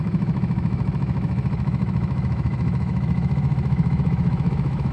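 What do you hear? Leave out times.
Boat motor running steadily at low speed.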